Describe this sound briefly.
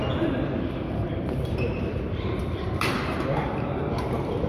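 Badminton rackets striking a shuttlecock.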